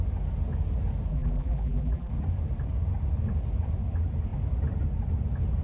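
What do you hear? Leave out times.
Steady low rumble of a Scania K310IB coach's rear-mounted diesel engine and tyres, heard from inside the cabin while it cruises on the highway.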